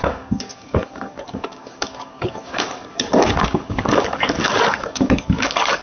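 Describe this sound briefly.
A trading-card box and its packs being torn open by hand: plastic and foil pack wrappers crinkling and tearing in irregular bursts of crackling, with brief lulls.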